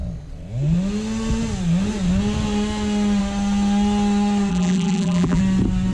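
A motor revving up, its pitch rising and dipping a couple of times, then held steady at high revs for about four seconds before stopping abruptly near the end.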